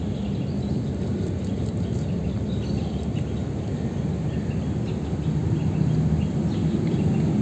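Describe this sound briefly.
Outdoor pondside ambience with faint bird chirps.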